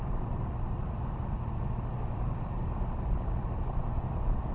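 Steady drone of a Cessna 185's six-cylinder piston engine and propeller in cruise flight, heard from the cabin.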